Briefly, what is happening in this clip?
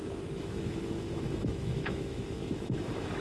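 A speared barracuda thrashing at the surface beside a small boat's hull as the speargun line is hauled in, giving a handful of sharp splashes and knocks.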